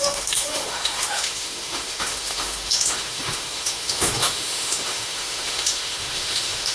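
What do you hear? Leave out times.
Tequeños (dough-wrapped cheese sticks) frying in hot oil in a pan.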